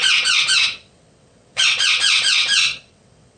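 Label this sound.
parakeet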